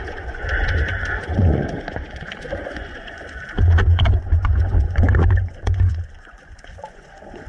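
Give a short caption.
Muffled underwater sound picked up by a submerged action camera: water swishing and gurgling.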